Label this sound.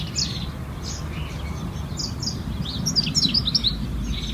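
goldfinch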